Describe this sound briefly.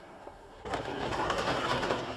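Underground train standing at a platform, with two loud bursts of hissing noise.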